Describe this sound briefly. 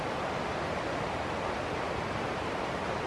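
Stream rapids: water rushing over rocks and small ledges in a steady, unbroken rush.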